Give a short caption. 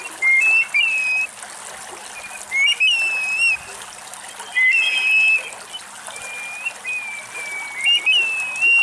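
Grey plover calling.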